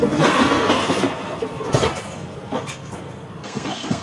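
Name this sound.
engine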